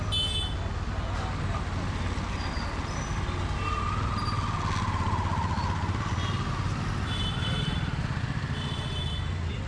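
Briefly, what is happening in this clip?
Busy street traffic of auto-rickshaws and scooters running, with vehicle horns tooting in short beeps several times and voices of passers-by.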